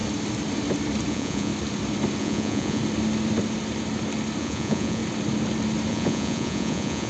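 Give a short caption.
Car driving on a wet road, heard from inside the cabin: a steady low rumble of tyres and engine with a droning hum.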